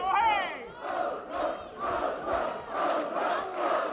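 Fight crowd chanting in rhythm, about two beats a second, with faint claps. A long, wavering shout fades out in the first half-second.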